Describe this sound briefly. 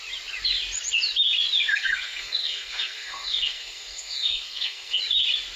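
Several birds singing and calling: a steady stream of short chirps and downward-sweeping notes.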